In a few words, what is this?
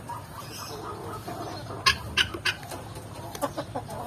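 chicken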